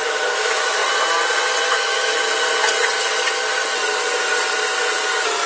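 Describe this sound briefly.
Steady hum and hiss of a small electric motor, with a thin whine that steps slightly up or down in pitch a few times, and a few faint clicks.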